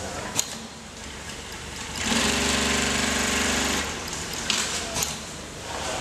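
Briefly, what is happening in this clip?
Automatic pattern sewing machine stitching hook-and-loop strips onto leather.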